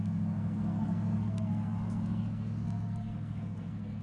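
A steady, loud low engine hum close by, with faint voices over it.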